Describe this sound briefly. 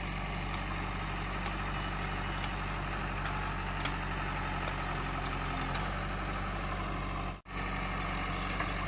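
JCB 3DX backhoe loader's Kirloskar diesel engine running steadily as the backhoe arm digs and drags out tree roots, the engine note shifting up and down under hydraulic load. Occasional light knocks sound over it.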